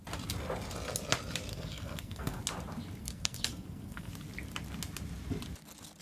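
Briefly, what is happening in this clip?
Crisp tearing and crinkling as leaves are pulled off a head of cabbage.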